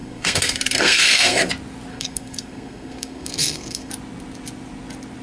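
Small metal wavy washer handled and fitted onto the threaded steel stem of a metal adjustment knob: a sharp click a little under half a second in, a short scraping rub just after, then a few faint ticks.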